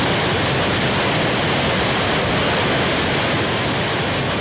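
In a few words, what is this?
waterfall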